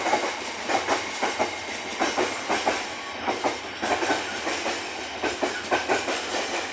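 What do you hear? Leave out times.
Wagons of a container freight train rolling past at close range. The wheels clatter steadily over the rail joints in a continuous rumble and rattle.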